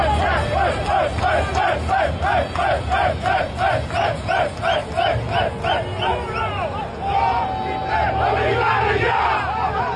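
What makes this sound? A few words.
chanting team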